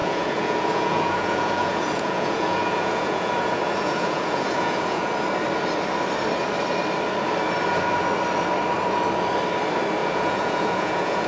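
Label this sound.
lathe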